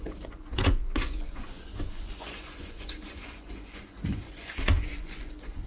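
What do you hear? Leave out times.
Close-miked eating by hand: chewing and smacking mouthfuls of rice and mutton curry, with irregular wet mouth clicks and the squish of rice being mixed by fingers. A faint steady hum runs underneath.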